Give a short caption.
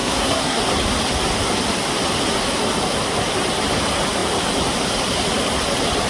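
Waterfall pouring down a rock face close by: a steady, unbroken rush of falling water.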